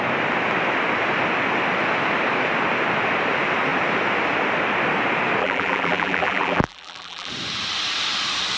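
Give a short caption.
Loud, steady hiss of static from a Cessna 152's COM radio, heard through the intercom, which the pilot thinks is the radio slowly dying.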